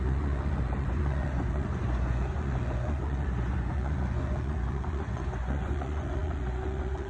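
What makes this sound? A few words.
diesel engine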